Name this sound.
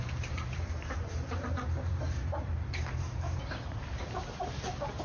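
chicken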